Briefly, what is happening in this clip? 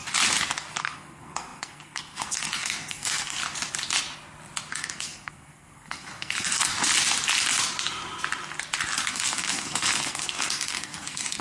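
Plastic packaging of a pack of firecrackers crinkling in gloved hands as it is handled, in several bursts of rustling with short quieter gaps between.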